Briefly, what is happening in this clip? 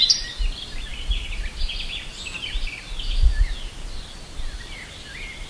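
Songbirds singing and calling together, a dense, unbroken mix of chirps and quick rising whistles, with a low rumble now and then.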